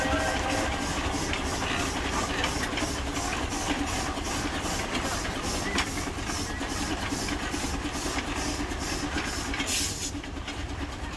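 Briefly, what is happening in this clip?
Large antique tractor engine running as the tractor drives slowly past.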